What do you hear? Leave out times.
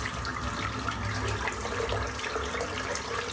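Tap water running steadily into a bathroom sink, splashing as shaving soap is rinsed out.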